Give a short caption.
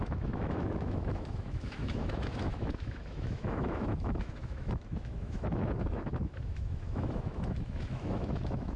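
Wind buffeting the microphone on a mountain bike riding fast down a dirt trail, with steady tyre rumble and frequent knocks and rattles from the bike over bumps.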